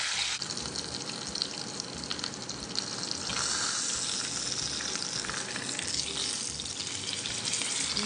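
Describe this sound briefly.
T-bone steak frying in butter and olive oil with garlic cloves in a pan.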